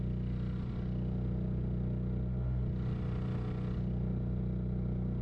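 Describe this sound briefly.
Yamaha 3 hp outboard motor running steadily at cruising throttle, pushing a small inflatable kayak, its pitch holding level.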